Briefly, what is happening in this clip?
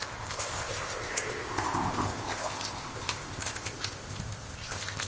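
Outdoor ambience.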